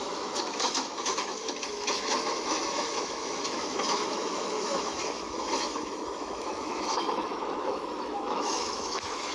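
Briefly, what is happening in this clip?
Automated side-loader garbage truck running at the curb, its engine and hydraulics making a steady mechanical noise with frequent knocks and rattles.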